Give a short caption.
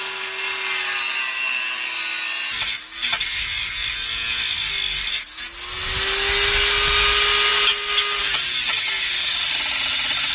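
Angle grinder cutting through the steel screws that bolt a metal rail to a vehicle floor. A steady high whine sags and wavers in pitch as the disc bites into the metal.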